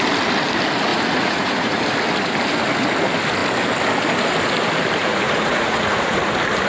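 River rapids: fast current rushing steadily over and around rocks.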